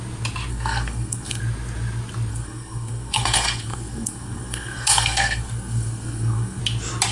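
A plastic spoon scraping and clicking against a plastic yogurt tub and the plate as thick yogurt is scooped out and spread over fried eggplant slices. It comes in four short clattery bursts, about two seconds apart, over a low steady hum.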